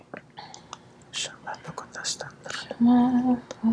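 A woman speaking in tongues (glossolalia) in soft, whispered syllables, then breaking into a sung, held note about three seconds in, with a short second note near the end.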